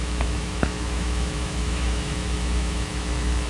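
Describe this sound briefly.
Steady low electrical mains hum with its evenly spaced overtones, picked up in the recording.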